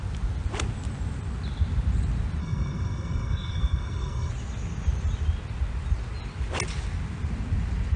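A golf iron striking the ball once, a single sharp click about six and a half seconds in, the loudest sound here. Before it there is a steady low wind rumble on the microphone, a fainter click about half a second in and a few faint bird chirps.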